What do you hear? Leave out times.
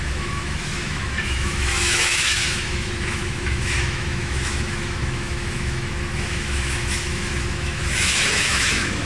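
Forklift engine running steadily with a low rumble.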